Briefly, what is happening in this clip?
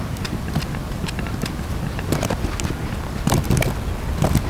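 Laptop keyboard typing.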